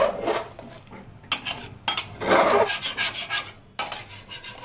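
Metal spoon scraping and stirring inside a pressure cooker pot of mutton curry in about four strokes, as hot water is mixed into the fried mutton masala for a thin gravy.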